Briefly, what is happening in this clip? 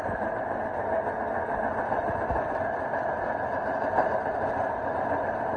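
Tractor-driven grain crusher running steadily, crushing grain into rolled feed, over the tractor's engine running at a constant speed. A continuous mechanical drone.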